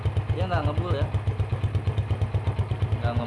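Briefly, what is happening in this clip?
Yamaha Jupiter Z's single-cylinder four-stroke engine idling, heard at the tailpipe as a steady run of even exhaust pulses. The owner judges the exhaust fine.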